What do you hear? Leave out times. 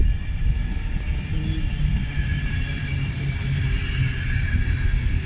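Mark 4 coaches of an InterCity 225 train rolling past slowly as it arrives into a station, with a low rumble from the wheels and track.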